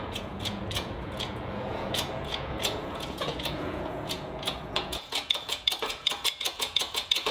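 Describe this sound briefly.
Wheel bearing being pressed into a Subaru STI rear knuckle on a 20-ton hydraulic shop press, giving a run of sharp metallic clicks.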